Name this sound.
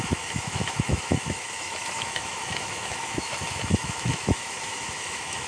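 wind noise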